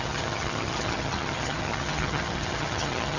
Sherwood Forest - Idle Rain
A common Northwest rainshower is caught out an open window. Water falling through the trees mixes with more splattering on the deck, and sudden rushes as water in the gutters overcomes the pine needles and washes down the downspouts. Wind gusts occasionally pick up the intensity. Meanwhile, daily commerce continues unabated in the background.
Major elements:
* Rain falling on the trees, deck and ground
* Distant traffic
* Jet airplane
* Train (2 miles west)
* Edmonds-Kingston ferry horn (2 miles west)
* Furnace vent